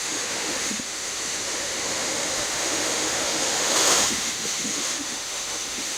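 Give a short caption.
Hurricane wind of about 40 mph with gusts near 60 mph rushing through palm fronds and buffeting the microphone.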